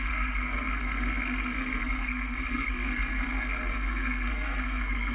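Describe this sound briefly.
Honda Hornet's inline-four engine idling steadily, with the motorcycle at a standstill.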